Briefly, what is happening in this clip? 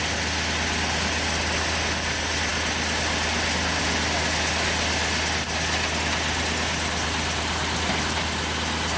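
Heavy engines running steadily, a constant low hum under a loud, even rush of machine noise.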